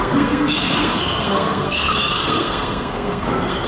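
Pickleball doubles rally on an indoor court: short high-pitched squeaks, typical of sneakers on the court surface, over the reverberant hum of a large hall.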